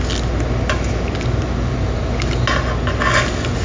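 A wide brush loaded with melted encaustic wax scraping against a metal pan and stroking across a wax-coated board: four short brushing scrapes, the longest just over three seconds in, over a steady low hum.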